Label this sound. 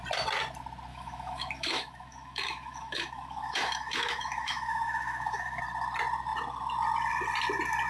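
excavator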